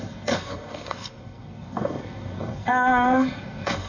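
A big spoon clinking and scraping against a bowl and loaf pan as raw meatloaf mixture is scooped in, with a few sharp knocks. About three seconds in there is a short hummed vocal sound.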